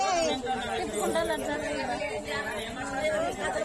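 Speech only: a loud voice speaking at the start, then quieter talking with background chatter.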